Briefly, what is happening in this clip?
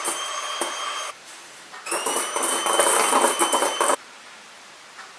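Electric hand mixer beating egg whites and sugar into meringue in a stainless steel bowl.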